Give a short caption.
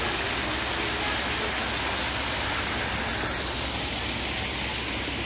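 Small waterfall spilling down a rock face into a pool: a steady rush of falling water.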